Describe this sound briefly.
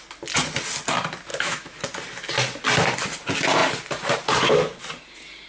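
A cardboard box being cut open and handled: scissors slicing through the packing tape, cardboard flaps scraping and rustling.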